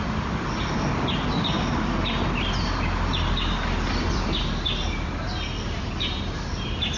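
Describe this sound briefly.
Birds chirping in short, repeated calls over faint outdoor background noise.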